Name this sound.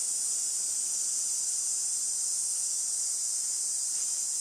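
insects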